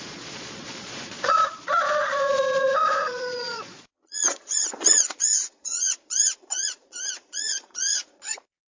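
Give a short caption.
A string of different animal calls: a rooster crowing.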